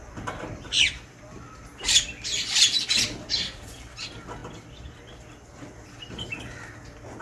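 Birds chirping in short, scattered calls, mixed with the rustle of a paper banknote being handled and pressed flat.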